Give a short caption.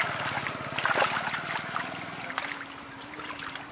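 Live fish thrashing and water splashing in a net full of fish as hands work through the catch.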